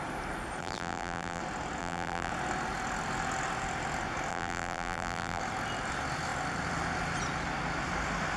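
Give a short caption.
WDG4D and WDG4 diesel locomotives working in multiple, their EMD two-stroke engines running as they haul an express train toward the listener: a steady low engine hum under a constant background hiss.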